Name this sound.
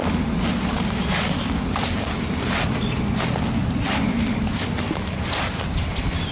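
footsteps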